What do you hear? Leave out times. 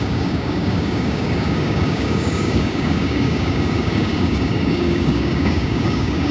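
Freight train of loaded hopper wagons rolling past at speed.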